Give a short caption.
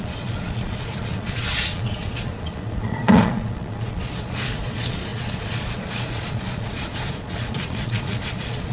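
Ceramic dishes being hand-washed in a sink: water dripping and hands rubbing the crockery.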